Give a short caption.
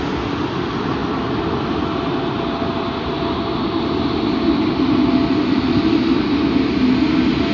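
Boeing 777 freighter's GE90 jet engines running at taxi power as the aircraft rolls along the taxiway.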